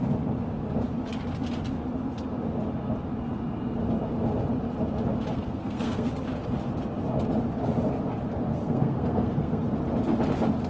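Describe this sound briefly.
Metropolitan line Underground train running through the sub-surface tunnels, heard from inside the carriage: a loud, steady rumble with occasional sharp clicks from the wheels and track.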